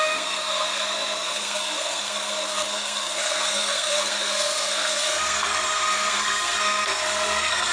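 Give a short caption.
Metal-cutting band saw cutting through steel angle.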